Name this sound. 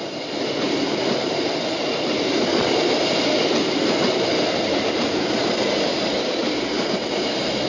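train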